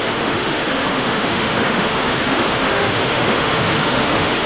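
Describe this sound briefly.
A rocky mountain stream running steadily over boulders and riffles.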